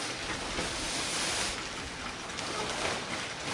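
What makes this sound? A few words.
plastic sheet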